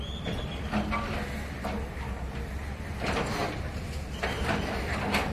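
Diesel engine of a tracked hydraulic excavator running steadily under load, with the crash and clatter of brick and concrete breaking and falling as its bucket pulls down a building front; several sharp crashes come through the steady rumble.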